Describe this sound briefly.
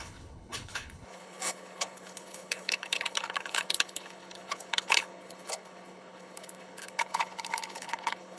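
Automatic transmission sump pan being worked up into place against the gearbox and its small bolts started by hand: scattered light clicks, taps and metallic rattles at irregular intervals, over a faint steady hum.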